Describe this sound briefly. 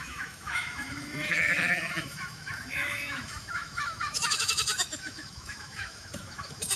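Scattered calls from farm animals, honk-like and bleat-like.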